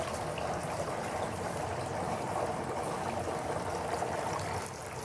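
Steady sound of running water trickling.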